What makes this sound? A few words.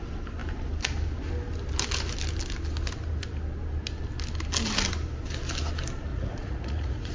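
plastic wrapping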